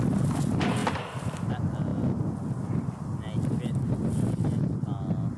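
Wind buffeting the camera microphone, a loud low rumble that sets in just after the start and keeps on, rising and falling.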